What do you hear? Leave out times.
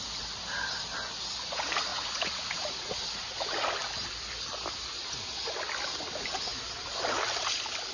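Shallow stream water trickling over rock, with a few scattered small splashes and knocks from someone wading through it.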